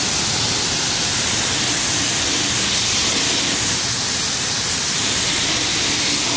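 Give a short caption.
Car-wash wand spraying water at low pressure onto a car's engine bay, rinsing off degreaser: a steady rush of spray.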